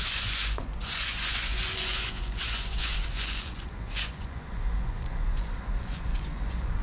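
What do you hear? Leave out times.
Dry gravel and small stones being sifted and stirred: bursts of hissing grit with many small stones clicking, over a steady low hum.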